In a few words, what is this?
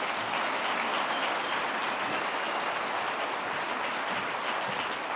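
applause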